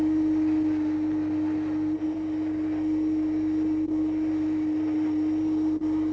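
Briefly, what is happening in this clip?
Vacuum cleaner running steadily at one constant pitch.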